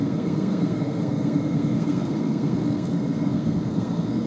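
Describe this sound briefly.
McDonnell Douglas MD-11's Pratt & Whitney turbofans at takeoff thrust, heard from the cabin beside the wing engine during the takeoff roll.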